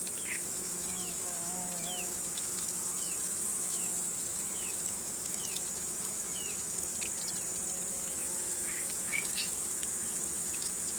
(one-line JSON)
{"title": "Sea shore bubbles, Jaaguranna", "date": "2010-07-18 21:32:00", "description": "bubbles coming from under the water", "latitude": "58.29", "longitude": "24.04", "timezone": "Europe/Tallinn"}